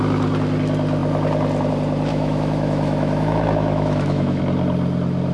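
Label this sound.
car exhaust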